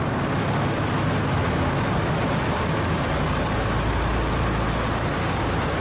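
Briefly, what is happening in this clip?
Diesel railcar engines of a limited express train running at a standstill or moving slowly, a steady loud drone.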